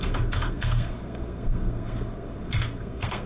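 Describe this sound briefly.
Typing on a computer keyboard: irregular keystrokes with short pauses.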